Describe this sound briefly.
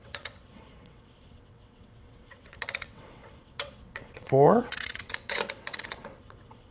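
Torque wrench ratchet clicking in short runs as it tightens the gearbox endplate nuts of a Lambretta engine on the final pass to 11 pounds.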